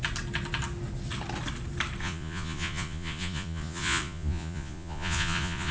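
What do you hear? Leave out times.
Computer keyboard typing in short bursts of keystrokes, over a faint steady hum.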